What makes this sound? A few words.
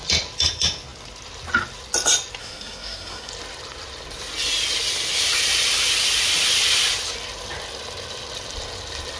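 stirring pot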